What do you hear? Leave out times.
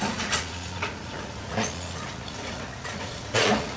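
Sany SY215C excavator's diesel engine running steadily with a low hum, under irregular knocks, clanks and scrapes as the bucket smooths mud for leveling.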